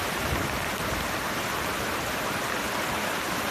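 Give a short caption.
Flash-flood water rushing over a road, a loud steady rush with no let-up. Sharp clicks are scattered through it.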